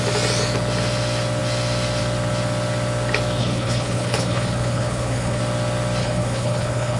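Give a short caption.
Steady electrical hum with a fan-like hiss from the soldering bench equipment.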